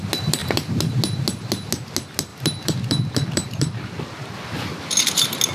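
Rapid hammer strikes driving a metal tent peg into the ground, about four to five a second, each with a short metallic ring; they stop about three and a half seconds in. Near the end, a brief burst of metal clinking as the peg and its guy line are handled.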